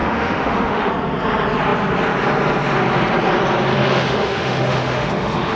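An airplane flying overhead: a steady engine noise carrying several level tones, loud enough to halt speech.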